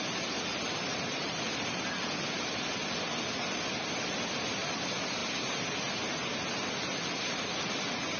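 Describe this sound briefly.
Water rushing out of a barrage's sluice gate, a steady, loud churning of whitewater that does not change.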